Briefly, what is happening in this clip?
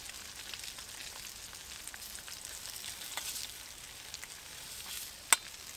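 Potatoes frying and sizzling in a pan over a campfire, with a metal spatula scraping and turning them now and then.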